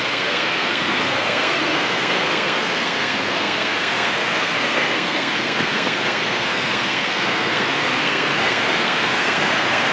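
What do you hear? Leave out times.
Steady rush of falling and running water from the Wallace River and the Lower Falls, growing gradually louder as the falls come nearer.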